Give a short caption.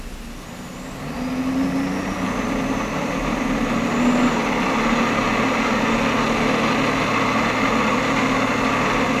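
Jet ski engine driving a flyboard through its hose.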